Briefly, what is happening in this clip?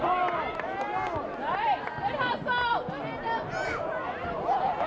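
Many voices shouting and calling out over one another at a soccer match, with no single speaker standing out: spectators and players yelling during play.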